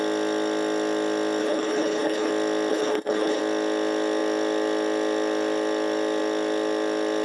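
Small portable electric air pump running steadily at an even pitch, inflating a small tire through a hose on its valve.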